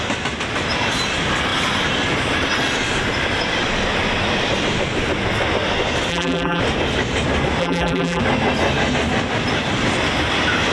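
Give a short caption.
Double-stack intermodal container well cars of a freight train rolling past at speed: a steady, loud rush and clatter of steel wheels on the rails.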